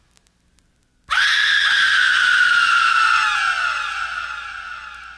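Vinyl record playing on a turntable as its track ends: about a second and a half of faint surface crackle, then a sudden high sound in several pitched layers. It slides slowly down in pitch and fades out over about four seconds.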